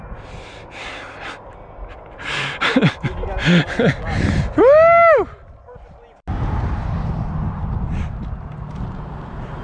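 Men laughing and gasping, with one loud whoop about four and a half seconds in whose pitch rises and falls. After a brief lull, a steady low rumble comes in.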